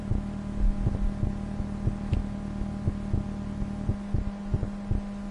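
Steady low electrical hum with faint, evenly spaced ticks about three times a second.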